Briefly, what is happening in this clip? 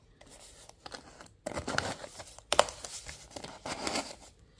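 A taped cardboard shipping box being torn open by hand: tape and cardboard ripping in short, irregular tears, with rustling and handling of the box between them.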